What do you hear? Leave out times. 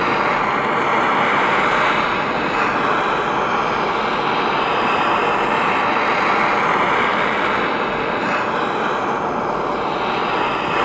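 Handheld butane torch hissing steadily as it heats the engine casing around the crankshaft bearing to free a press-fit part.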